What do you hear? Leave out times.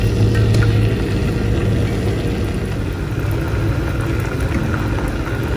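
Water at a rolling boil, bubbling steadily in a saucepan.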